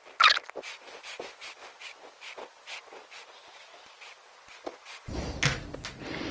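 Small hex key turning the grub screw that locks a shortened screwdriver shaft into its handle: light metal clicks and scrapes, with one sharper click about half a second in.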